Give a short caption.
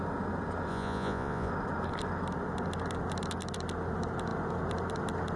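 Truck engine running steadily.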